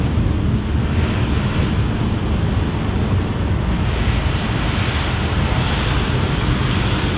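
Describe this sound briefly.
Steady rushing noise of wind on the microphone, over a low rumble of city traffic.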